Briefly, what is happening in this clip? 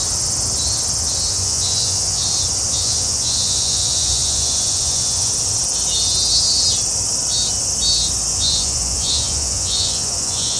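Late-summer singing insects.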